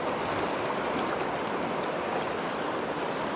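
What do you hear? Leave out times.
River water rushing steadily, an even, unbroken noise of fast-flowing current.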